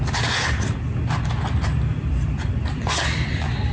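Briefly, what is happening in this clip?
Small handling sounds as a candle snuffer is set down on the floor and a matchbox is handled: a scatter of light clicks and scrapes.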